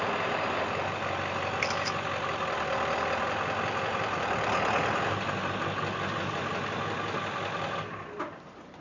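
Service truck's engine idling steadily, stopping near the end.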